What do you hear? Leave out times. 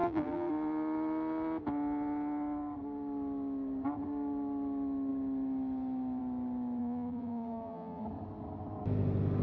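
Kawasaki ZX-25R's inline-four through a Leo Vince GP Corsa Evo short full-system exhaust, heard from the rider's seat, pulling hard through the gears with several quick upshifts, each a brief break before the pitch climbs again.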